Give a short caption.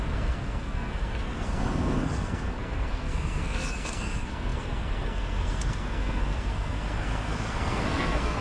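Steady low rumble of wind on an action camera's microphone and the tyres rolling on asphalt as a mountain bike rides along a town street, with road traffic around.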